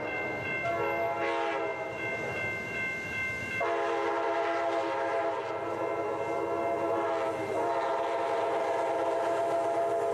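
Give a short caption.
Amtrak diesel passenger train's multi-chime air horn sounding a series of long blasts with one short one as the train approaches.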